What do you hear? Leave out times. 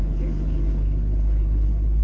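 Cabin drone of a Boeing 737-700 taxiing, its CFM56-7B engines at low thrust.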